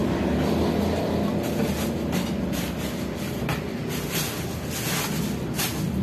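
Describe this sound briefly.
Hands rustling plastic wrapping and pushing cardboard pieces into a cardboard box, with a few sharp crinkles and knocks, over a steady low hum.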